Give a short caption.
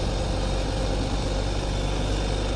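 2021 Ural Gear Up sidecar motorcycle's air-cooled boxer twin running at a steady cruise, its engine note unchanging, under a rush of wind and road noise.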